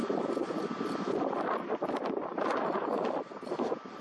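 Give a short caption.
Wind on the microphone, with irregular rustling and knocks from the camera being carried while walking.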